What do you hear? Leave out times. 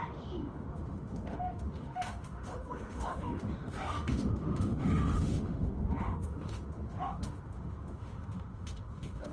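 Indistinct low voices and short dog vocalisations.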